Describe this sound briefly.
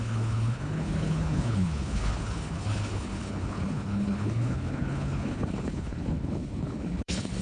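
Jet ski engine running under way, with water rushing under the hull and wind buffeting the microphone.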